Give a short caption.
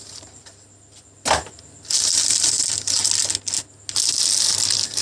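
Clear LDPE plastic sleeve crinkling as it is pulled off a laptop's lid, in several bursts.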